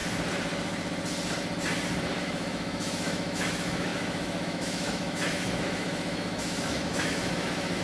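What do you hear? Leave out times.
Automatic namkeen pouch packing machine running: a steady motor hum with a regular, rapid clicking from its packing cycle.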